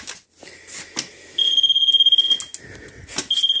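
Moisture meter probe tapping against a wall, then the meter's steady high beep sounding for about a second, and again near the end, signalling a wet reading.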